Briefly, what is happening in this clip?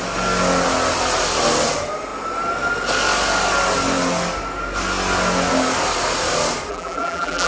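Walk-behind drum floor sander running as it is pushed up and back over old timber floorboards.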